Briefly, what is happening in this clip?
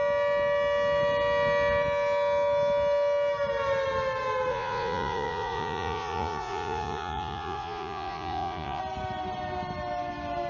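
Fire station callout siren sounding a steady multi-note tone.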